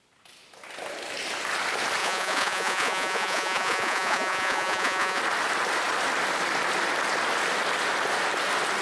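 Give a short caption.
Audience applauding.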